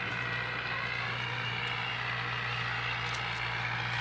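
New Holland Fiat 640 tractor's four-cylinder diesel engine running steadily under load as it pulls a disc harrow through wet soil.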